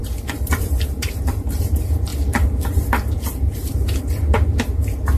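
Wooden chopsticks stirring raw squid pieces in a stainless steel bowl: irregular light clicks and taps of the chopsticks against the metal, over a steady low hum.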